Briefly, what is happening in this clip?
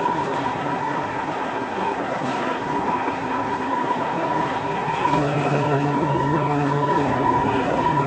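Chennai Metro train running through an underground tunnel, heard from inside the carriage: a steady rolling rumble with a steady high whine.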